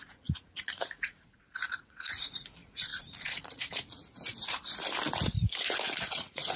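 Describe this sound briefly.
A few sharp plastic clicks as a Kinder toy capsule is prised open.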